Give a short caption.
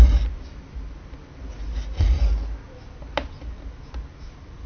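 Cotton embroidery floss drawn through taut 14-count cross-stitch fabric in a hoop.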